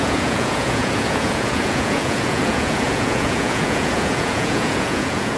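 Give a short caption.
Mountain waterfall, its falling water making a steady, even rush, heard close to the fall.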